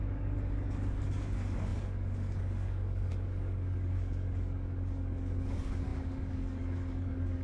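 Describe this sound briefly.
Interior sound of an Alexander Dennis Enviro200 single-deck bus under way: the diesel engine runs with a steady low drone whose pitch steps down and back up a few times as the automatic gearbox shifts and the bus speeds up, with a couple of brief rattles.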